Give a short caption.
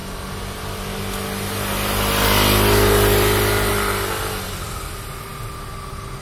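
A motor vehicle passing by.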